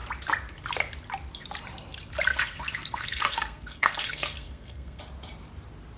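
Water splashing and dripping in a large stainless-steel basin as hands scrub a baby monkey in it: irregular splashes for about five seconds, then quieter.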